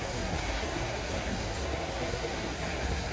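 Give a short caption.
Steady outdoor rushing noise.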